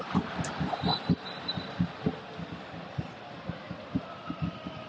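Football stadium crowd noise with a fans' drum beating low thumps about three or four times a second.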